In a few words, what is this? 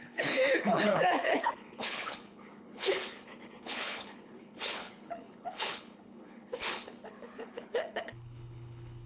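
cat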